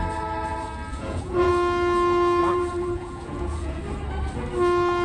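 Locomotive horn blowing a steady multi-note chord, swelling into a loud long blast about one and a half seconds in and again near the end.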